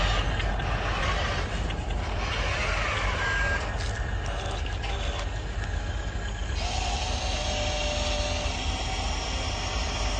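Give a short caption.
Radio-controlled dump truck running as its tipper bed raises and dirt pours off the back. Its motors and sound-module truck noise make a steady mechanical sound, with a few short high beeps.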